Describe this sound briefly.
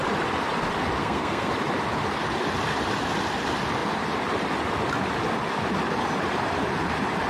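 Small stream rushing steadily over a shallow riffle of white water.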